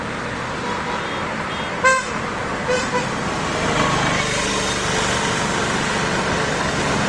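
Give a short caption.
Road traffic passing on a highway: motorcycles, cars and trucks going by, the tyre and engine noise swelling and easing as each passes.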